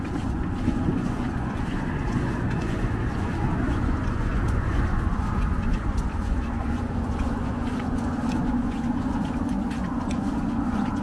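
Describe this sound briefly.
Road traffic running across the bridge deck beside the walkway.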